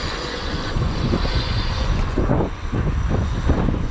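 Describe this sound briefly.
Wind buffeting the microphone of a helmet camera on an electric scooter riding at about 30 km/h.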